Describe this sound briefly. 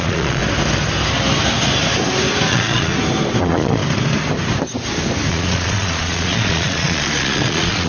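Steady road traffic noise from cars, vans and motorcycles.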